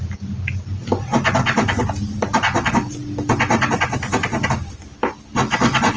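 Coin scratching the silver coating off a scratch-off lottery ticket, faintly, in runs of quick strokes broken by short pauses.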